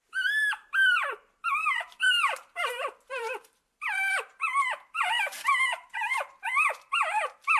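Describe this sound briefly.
Small dog yipping and whimpering in rapid, high-pitched cries.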